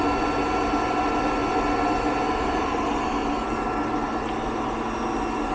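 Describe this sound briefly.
Steady whir of a heat gun blowing on low and cooling fans running, with several steady high tones over it, while a 12 V pure sine wave inverter carries about 2000 watts of load from the heat gun and an induction cooktop.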